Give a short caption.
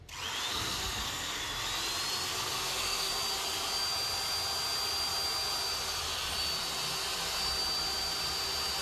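530 W corded electric drill switched on.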